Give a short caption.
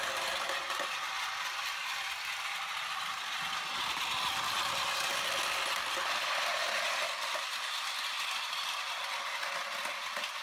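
Battery-powered Plarail MTR Airport Express toy train running on blue plastic track, its small geared motor whirring with a steady mechanical rattle.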